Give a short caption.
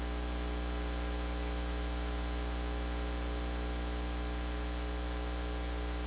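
Steady electrical mains hum with a stack of overtones, under a constant hiss, unchanging throughout.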